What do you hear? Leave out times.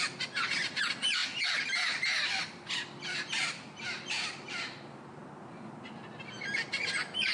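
Parrot squawking in rapid runs of harsh calls, in several bouts broken by brief pauses.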